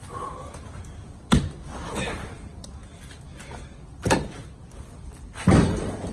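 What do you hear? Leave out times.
Oak firewood blocks knocking and thudding on a pickup truck's bed as they are hooked and dragged to the tailgate with a Fiskars hookaroon. There are about nine separate knocks at uneven intervals.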